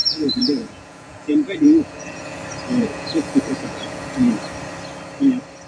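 Compressed-air gravity-feed spray paint gun hissing in a loud burst that cuts off just after the start. After it, quiet voices talk in the background.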